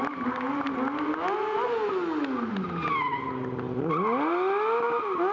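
Stunt motorcycle engine revving hard: the revs climb for about two seconds, fall away, then rise sharply about three and a half seconds in and are held high.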